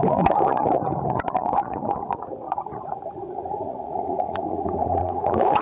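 Muffled gurgling, bubbling water churning, with a brighter rushing swell near the end.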